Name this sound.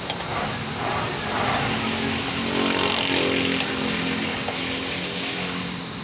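ball joint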